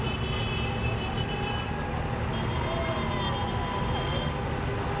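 Steady road traffic: cars and trucks passing on the road, over a continuous low rumble.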